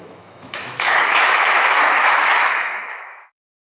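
Audience applauding: a few scattered claps, then full applause about a second in, which cuts off suddenly shortly before the end.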